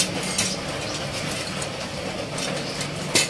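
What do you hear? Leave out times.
Steel motorcycle spokes clinking against the chrome rim and hub as they are threaded in by hand.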